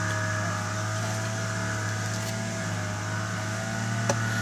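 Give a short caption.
A motor running steadily at an even speed.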